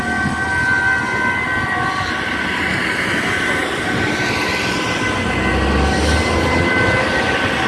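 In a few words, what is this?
siren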